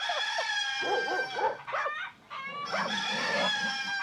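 Chickens calling together: two long, drawn-out crowing calls, with short clucks between them.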